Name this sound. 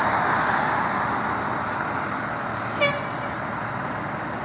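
fire engine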